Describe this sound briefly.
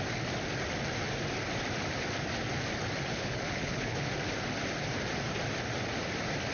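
Stream water rushing steadily over a low weir and rapids, an even noise with no breaks.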